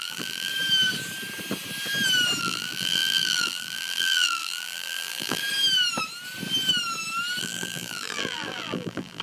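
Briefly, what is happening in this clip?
Compact trim router running at high speed and cutting wood.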